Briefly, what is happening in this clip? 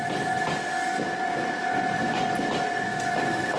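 A four-car Iyo Railway electric train arrives, wheels clacking over the rail joints.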